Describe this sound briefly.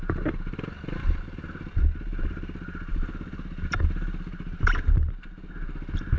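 Dirt bike engine running over rough rock.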